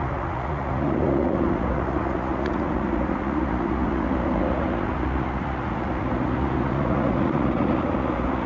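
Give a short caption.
Distant AH-64D Apache helicopter in flight.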